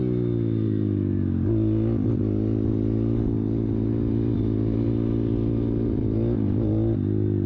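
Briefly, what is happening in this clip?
MRF 160RC-Z pit bike's single-cylinder four-stroke engine under way, its note climbing as it pulls and dropping sharply at each shift or throttle lift, over and over.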